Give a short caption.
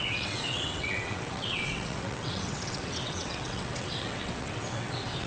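Several birds chirping and calling in short, quick notes, scattered irregularly and overlapping, over a steady low background rumble.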